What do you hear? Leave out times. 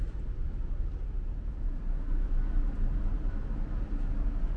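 Steady low rumble of a car ferry's engines and machinery, heard on board the ship.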